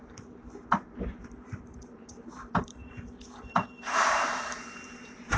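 Cabin sounds of Hong Kong's fifth-generation tram No. 120: a steady low hum with scattered clicks and knocks, a burst of hiss lasting over a second about two thirds of the way in, and a sharp knock near the end.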